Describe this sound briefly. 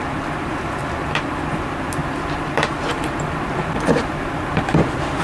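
About five short clicks and taps from handling a loose 18650 lithium-ion cell and a battery tester's metal test probes on a workbench.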